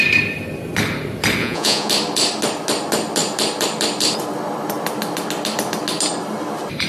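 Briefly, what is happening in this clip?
Hand hammer striking a red-hot steel bar on an anvil, flattening scrap round bar.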